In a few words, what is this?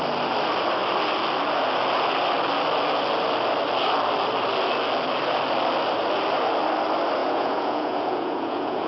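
sprint car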